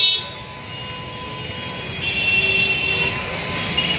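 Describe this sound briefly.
Busy city junction traffic: motorbike and car engines running.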